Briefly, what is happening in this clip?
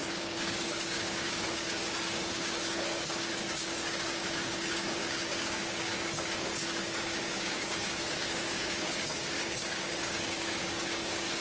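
Automatic bottle cartoning machine running continuously: a dense, steady clatter of gears and mechanisms.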